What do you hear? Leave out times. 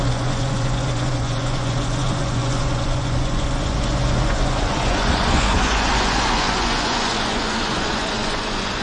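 Lyric Graffiti e-bike ridden on a wet road: a steady hiss of tyres on wet pavement and wind, with a low hum whose pitch drifts slightly.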